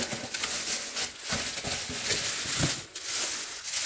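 Thin plastic carry-out bag rustling and crinkling as hands open it and rummage around a foam takeout container, with a couple of sharp snaps.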